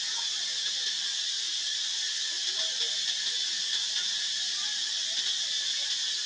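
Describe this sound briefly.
Steady, high-pitched buzzing of insects, with faint short squeaks and chirps scattered through it.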